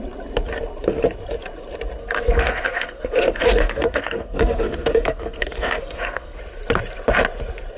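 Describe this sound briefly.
River current rushing and gurgling around a camera held underwater, in irregular surges with scattered clicks and knocks.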